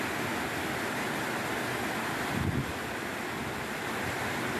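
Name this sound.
rain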